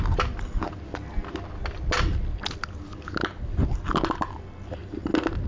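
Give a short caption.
Baked clay being bitten and chewed right at a clip-on microphone.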